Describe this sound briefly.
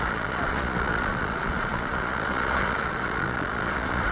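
Motorised outrigger boat (bangka) under way: a steady engine drone under the rush of water along the hull and outriggers, with wind buffeting the microphone.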